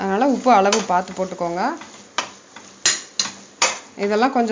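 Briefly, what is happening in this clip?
A slotted steel ladle stirring masala in an aluminium pressure cooker.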